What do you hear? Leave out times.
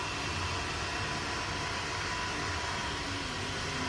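Tower crane cab interior: a steady mechanical hum with a whine from the crane's drive as it slews.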